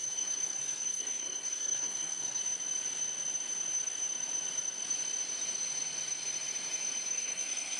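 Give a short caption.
Coupled E6 Komachi and H5 Hayabusa shinkansen slowing to a stop at the platform.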